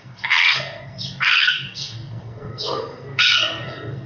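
Parrot squawking: three loud, harsh squawks with shorter, softer calls in between.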